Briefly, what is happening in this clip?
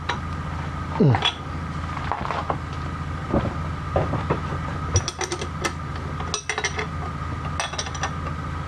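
Wrench clinking and clanking on steel nuts and the milling machine table as hold-down bolts are tightened, in scattered metallic knocks over a steady machine hum.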